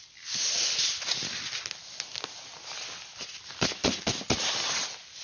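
Plastic tarp rustling and crinkling close to the microphone as it is handled. About four seconds in, four sharp crackles come in quick succession.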